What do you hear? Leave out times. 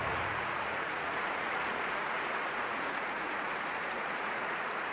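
Concert-hall audience applauding, dense and steady.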